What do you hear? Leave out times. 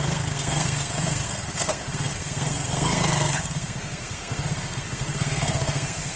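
Hero Honda Super Splendor's single-cylinder engine running steadily and swelling louder a few times. It has just had new gear pinions fitted in place of worn ones that caused a 'ghongo ghongo' noise in gear.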